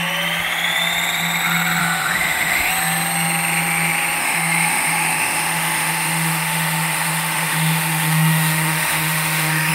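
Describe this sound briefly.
Electric motor and rotor of an Ikarus ECO 7 radio-controlled helicopter spooling up on the ground.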